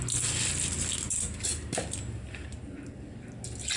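Handfuls of wet soaked rice dropping and rustling into a stainless-steel mixer jar, with a few light clicks of grains on the metal in the first two seconds. Near the end, jaggery syrup starts pouring into the jar.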